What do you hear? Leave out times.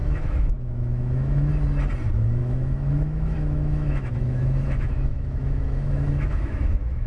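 Audi car engine driven hard on a snowy road, its pitch rising and falling over and over as it revs up and backs off, over a steady low rumble.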